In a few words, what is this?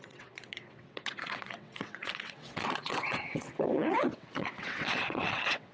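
plastic bag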